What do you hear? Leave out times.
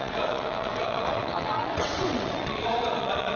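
Basketball bouncing on a hardwood gym floor during a youth game, amid overlapping chatter from players and spectators that echoes in the large hall.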